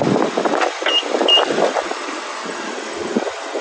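Light clicks and knocks of a car's rear door being opened by its handle, over faint wind noise. Two short high beeps sound about a second in.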